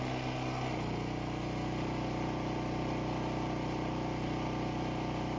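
Westinghouse WGen3600DF open-frame generator's single-cylinder engine running steadily. About half a second in, its note shifts and settles as the electric fireplace's load of about 12.7 amps comes on.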